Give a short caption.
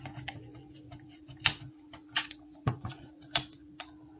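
Irregular plastic clicks, taps and rattles as a portable radio's plastic case is handled, turned over and closed up, over a steady hum.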